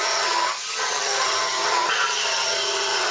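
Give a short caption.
Electric jigsaw cutting a curve in a thick wooden board, its motor whining in three runs with short pauses between them.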